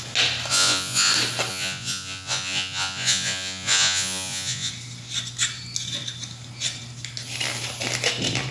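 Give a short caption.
A small metal blade scraping dried paint off the plastic cover of a System Sensor smoke detector.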